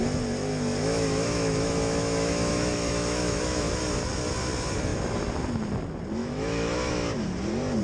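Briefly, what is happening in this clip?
A B-Mod dirt-track race car's V8 engine, heard from inside the cockpit at racing speed.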